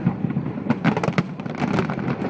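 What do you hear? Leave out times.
Dense fireworks barrage: many aerial shells bursting in quick succession, a steady rumble of booms with many sharp cracks over it and no pause.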